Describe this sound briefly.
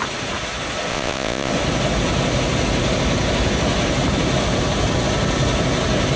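Diesel shunting locomotive's engine running.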